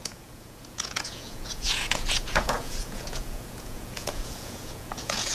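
Paper rustling as a page of a hardback cookbook is turned and smoothed flat by hand, with a few light clicks.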